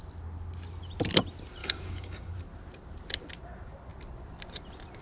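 A few sharp metal clicks and knocks from tools and parts being handled, the loudest about a second in, over a low steady hum that stops about two and a half seconds in.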